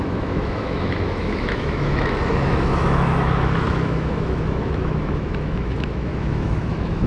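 Urban street traffic noise, with a motor vehicle passing on the road alongside: its engine hum and tyre noise swell to a peak about two to four seconds in, then ease off.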